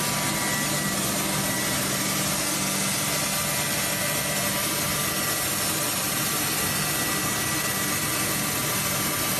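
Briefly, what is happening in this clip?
Cascade plastic pelletizing line running.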